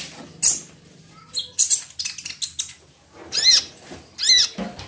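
Sunbird (kolibri ninja) calling: a string of short, sharp, high-pitched chirps, with two longer arched notes about three and a half and four and a half seconds in.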